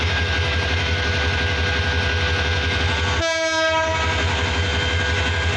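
Diesel locomotive running with a steady, low pulsing engine note as it pulls slowly into a station. It sounds one short horn blast about halfway through.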